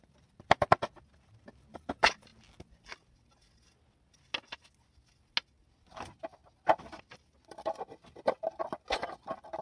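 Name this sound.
power tool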